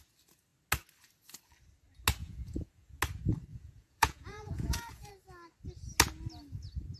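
Axe chopping kindling on a wooden stump chopping block: about seven sharp chops at an uneven pace, roughly one a second.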